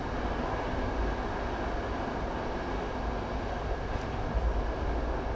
Soundscapes > Indoors
Train by night pt1 & pt2
Recorded on board the night Intercity train that was taking us from Milano Centrale station to Messina. Passengers are asleep in their bunks, the sounds of the train can be heard during a night-time journey. Recorded date: 15/06/2025 at 03:39 - 05:46 with: Zoom H1n with windscreen. Processing: no processing
freesound20, field-recording, night, indoor, ambience, train